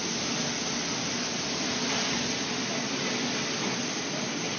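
Steady hiss and hum of running assembly machinery, with faint steady tones and no separate strokes or clicks.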